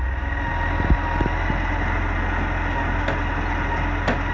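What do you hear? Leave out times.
Dennis Eagle side-loading garbage truck's diesel engine running, with its automated arm gripping and lifting a plastic wheelie bin.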